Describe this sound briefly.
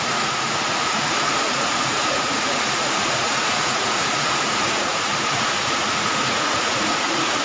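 Muddy floodwater rushing and cascading over a drop in a torrent after heavy rain, a loud steady noise that does not let up, with a thin steady high tone running through it.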